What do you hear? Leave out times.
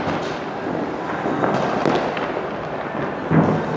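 Diwali firecrackers and fireworks going off around the town: irregular sharp bangs, some loud and some fainter, over steady crackling.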